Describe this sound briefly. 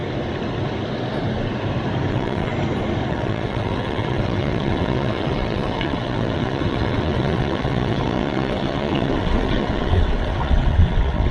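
Steady rush of water pouring over a concrete spillway weir.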